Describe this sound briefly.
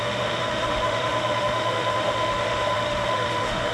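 Metal lathe running with a drill spinning in its chuck, boring a cross hole through a heat-treated Ford 8.8 differential cross pin.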